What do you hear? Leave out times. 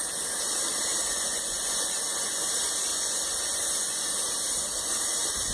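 A steady hiss, with a few faint low thumps.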